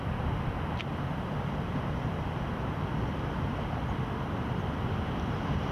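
Steady low rumble of a distant jet airliner's engines in flight.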